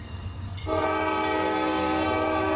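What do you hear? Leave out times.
Norfolk Southern diesel locomotive sounding its multi-note air horn for a grade crossing.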